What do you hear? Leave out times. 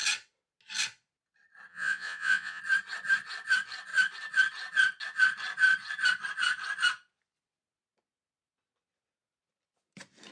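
Steel hand file on the steel end of a turnbuckle held in a vise: five slow, separate strokes.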